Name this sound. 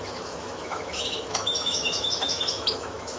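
goldfinch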